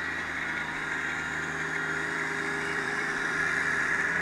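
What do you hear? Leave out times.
Rural King RK24 compact tractor's diesel engine running steadily as it drives, pulling a pine straw rake through brush.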